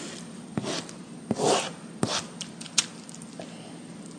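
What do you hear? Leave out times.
A kitchen utensil scraping cucumber into a bowl of yogurt.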